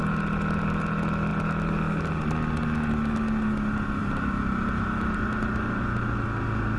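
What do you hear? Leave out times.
2008 Victory Vision Tour's V-twin engine running steadily under way, the motorcycle cruising on the road.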